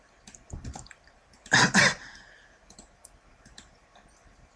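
Computer mouse clicking: a few light clicks, then a louder pair of clicks about two seconds in, then scattered faint ticks.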